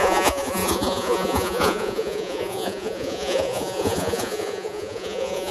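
Racing cars passing on the circuit at high revs, the engine note wavering and dropping in pitch several times as cars go by.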